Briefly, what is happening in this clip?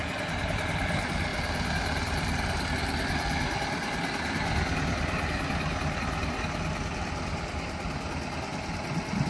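Isuzu ELF/NPR truck's diesel engine idling steadily while it drives the hydraulics of its truck-mounted straight boom crane as the boom telescopes out.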